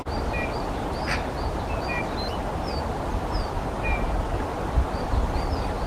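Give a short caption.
Small forest songbirds singing.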